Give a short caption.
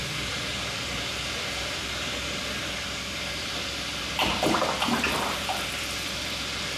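Grape juice concentrate pouring in a steady stream into a plastic fermenter bucket, with a few light knocks of the container along the way.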